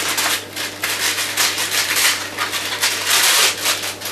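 Plastic packaging crinkling and rustling in the hands as a small wrapped packet is opened. The crackles are short and irregular, and loudest about three and a half seconds in.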